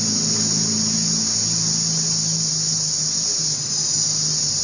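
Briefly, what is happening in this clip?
Steady, unbroken high-pitched buzz of an insect chorus.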